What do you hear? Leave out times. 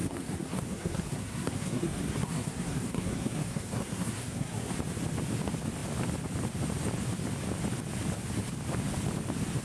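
Wind buffeting the microphone over the steady rush of water and low engine rumble of a Coastal Command Boat running at speed.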